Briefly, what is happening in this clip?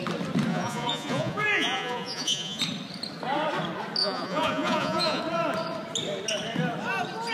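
A basketball game in a gym: a ball dribbled on the hardwood court among overlapping shouts from players and spectators, echoing in the hall.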